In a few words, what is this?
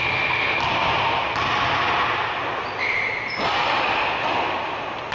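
basketball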